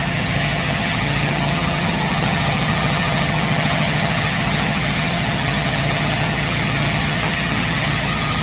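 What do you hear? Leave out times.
A 42-inch band sawmill running steadily as its band blade saws lengthwise through a teak log. It makes a constant low machine drone with an even hiss of cutting over it.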